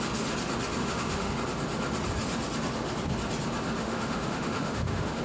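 2H graphite pencil held on its side, shading across drawing paper: a steady scratchy rubbing of long strokes.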